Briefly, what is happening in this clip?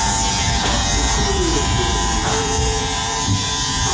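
Corded electric hair clippers buzzing steadily while trimming a beard, with a few light knocks.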